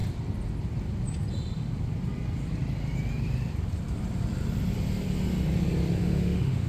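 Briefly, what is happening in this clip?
Urban street traffic.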